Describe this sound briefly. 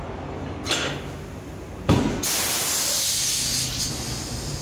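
Pneumatic tyre changer at work.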